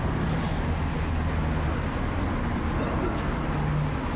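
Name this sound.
traffic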